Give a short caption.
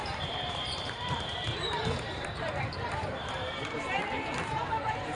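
Busy volleyball tournament hall: a steady babble of many voices, with volleyballs being struck and bouncing throughout.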